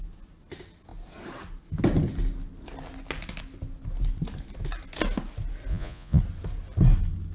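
Sealed cardboard hobby box of trading cards being handled and turned over by gloved hands: short bursts of crinkling and tearing of its wrapping. Near the end come two thumps, the second the loudest, as the box is set down on the table.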